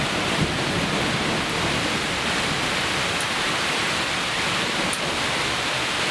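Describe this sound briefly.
Heavy downpour from a rainstorm: a loud, steady, even hiss of rain.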